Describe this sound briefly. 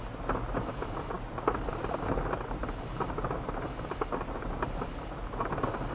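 Toyota Land Cruiser FZJ80's tyres crackling and popping over a gravel track at walking pace, heard from inside the cab, with many small irregular clicks over a low steady hum.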